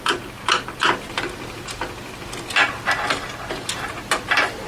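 Screwdriver turning a motherboard screw out of its standoff: about a dozen short, irregular clicks and ticks.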